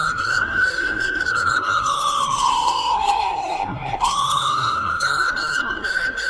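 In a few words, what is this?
siren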